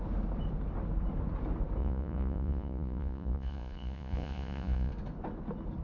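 Riding noise from a gravel bike on a dirt singletrack: steady wind rumble on the bike-mounted microphone, with tyres rolling over the dirt and small clicks and rattles from the bike.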